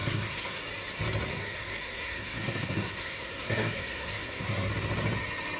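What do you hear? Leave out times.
Electric hand mixer running, beating cake batter in a bowl; the motor's steady hum swells and drops unevenly.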